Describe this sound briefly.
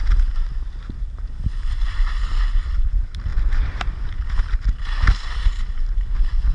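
Wind buffeting a body-worn camera's microphone at speed, heard as a heavy rumble throughout, with the hiss and scrape of edges carving packed snow rising and falling from turn to turn and scattered knocks over bumps.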